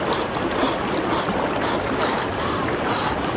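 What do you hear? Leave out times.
Shallow river running over rocks and boulders: a steady rushing wash of water, with frequent small splashes close by.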